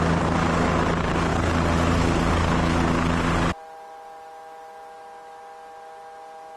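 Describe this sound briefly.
Helicopter engine and rotor running steadily, cutting in abruptly.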